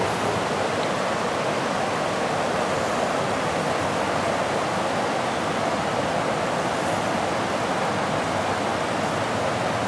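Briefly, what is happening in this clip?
Steady rush of river water pouring over a weir and through whitewater rapids, an even, unbroken noise.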